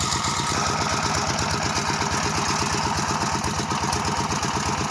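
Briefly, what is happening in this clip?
Petter-type single-cylinder diesel engine running steadily at a constant speed, driving a tubewell pump.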